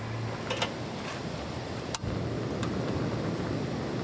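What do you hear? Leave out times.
Metal clicks and clatter as a stainless portable heater is handled and put together.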